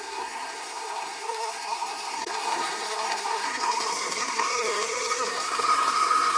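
A bowl-lift stand mixer running, its beater working a thick chocolate mousse-like filling in a steel bowl. The motor's steady whine steps up in pitch about halfway through and then holds.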